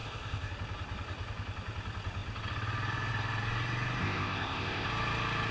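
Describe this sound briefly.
Polaris 570 EFI UTV's single-cylinder engine running with a pulsing low note.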